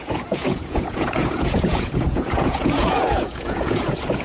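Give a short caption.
Wind buffeting the microphone over water splashing as a dragon boat crew paddles at sea, with irregular louder surges.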